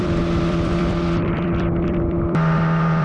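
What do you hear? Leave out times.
Boat engine running steadily as the boat travels along the river, a constant hum with a hiss over it.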